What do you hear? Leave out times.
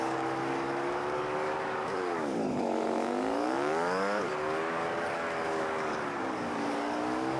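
Motorcycle engine heard from the rider's seat, its pitch rising and falling with the throttle through a run of curves.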